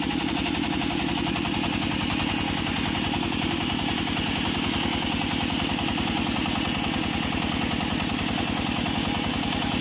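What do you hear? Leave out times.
Small single-cylinder stationary diesel engine running steadily under load, driving a vertical band saw that is cutting a wooden beam.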